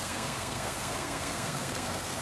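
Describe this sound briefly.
Food sizzling steadily as it is stir-fried in a hot wok over a gas burner.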